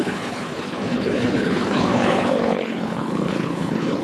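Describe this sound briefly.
Wind buffeting the microphone.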